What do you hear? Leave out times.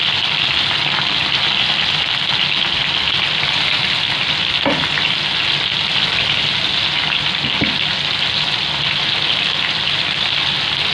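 Batter-coated prawns deep-frying in hot oil in a wok: a steady, even sizzle.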